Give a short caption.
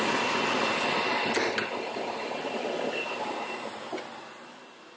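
Kitchen tap running hard onto a cast iron skillet in a steel sink: a steady rush of water that starts and stops abruptly. Shorter, quieter stretches of other kitchen sound are cut in before and after it.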